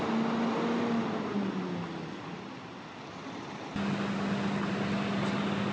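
A train passing: a low drone that rises slightly and then sinks in pitch over a rumble. About three and a half seconds in, it gives way suddenly to a steady, unchanging low engine hum from road traffic.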